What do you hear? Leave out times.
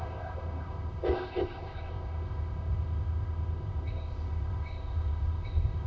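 Union Pacific diesel locomotive's multi-chime air horn played as a horn show: many short, rapid blasts, some in quick runs, over the steady low rumble of the approaching locomotive.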